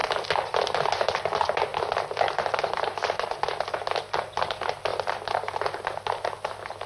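Running footsteps of a crowd on pavement: a rapid, dense patter of many feet that thins a little near the end.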